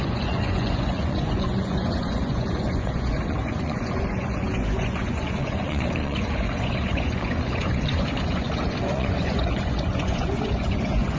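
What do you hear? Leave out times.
Steady rushing noise with a strong low rumble.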